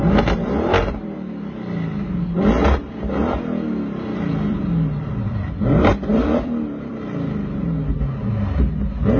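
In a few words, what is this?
car exhaust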